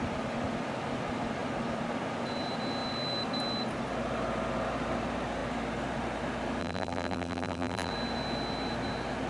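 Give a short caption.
Koldfront 12,000 BTU through-the-wall air conditioner running, its fan blowing air steadily.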